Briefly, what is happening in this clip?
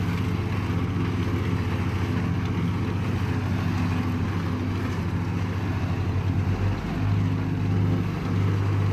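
Tractor engine running steadily under load, driving a one-row Papec forage chopper as it cuts standing corn and blows the chopped silage into a wagon.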